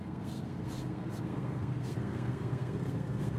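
Green papaya being shredded with a handheld serrated shredder: a short scrape with each stroke, about two a second, over the steady low hum of a vehicle engine running.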